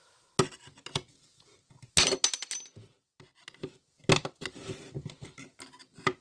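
Steel screwdriver clinking and scraping against the metal housing of a BMW N53 throttle body as the housing is worked open, with several sharp metallic clinks that ring briefly, the loudest about one, two and a half and nearly four and a half seconds in, and smaller rattles and scrapes between.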